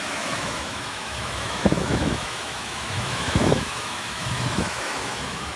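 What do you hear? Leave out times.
Shark Lift-Away NV350UKR upright vacuum cleaner running on carpet with a steady rushing noise.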